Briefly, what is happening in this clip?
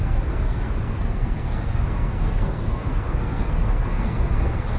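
Steady low rumble of city ambience, like distant traffic, with no distinct events.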